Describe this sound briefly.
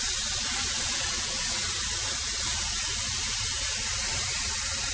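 A 13-inch benchtop thickness planer running and planing semi-rough lumber to thickness, a steady hissing machine noise.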